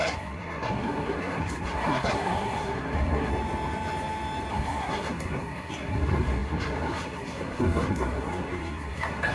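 Passenger train carriage running on the rails, heard from inside: a steady low rumble with a few louder thumps about three and a half, six and a half and eight seconds in. A thin steady whine sounds over it from about two and a half to five and a half seconds in.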